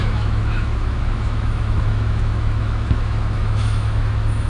Dongfeng Park, Da'an Dist. - in the Park
Hot weather, in the Park, Traffic noise, the garbage truck